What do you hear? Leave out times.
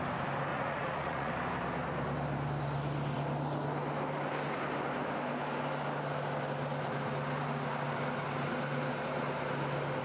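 A vehicle engine running steadily.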